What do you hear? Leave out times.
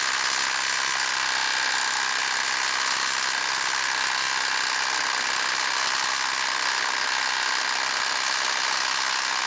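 Ridgid Octane quarter-inch hex impact driver hammering steadily without pause, driving a 5/8-inch by 8-inch galvanized lag bolt into a log through a socket and hex adapter.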